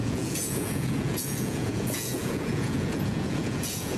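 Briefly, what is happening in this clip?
Loaded grain train rolling by: a steady low rumble of the hopper wagons, with repeated wheel clatter over the rail joints.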